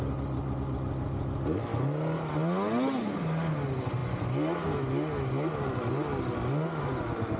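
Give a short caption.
Snowmobile engine running under way, revving up and down again and again as the throttle is worked.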